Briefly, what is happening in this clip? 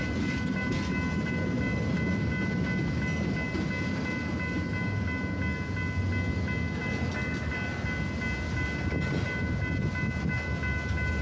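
Union Pacific freight train passing a grade crossing: diesel locomotives rumbling by.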